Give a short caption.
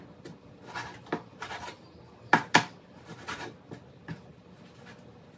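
Kitchen knife trimming fat from pieces of beef shank: about a dozen light, separate cuts and scrapes with quiet between.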